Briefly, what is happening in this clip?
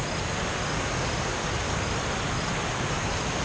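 Steady low rumble of wind on the microphone.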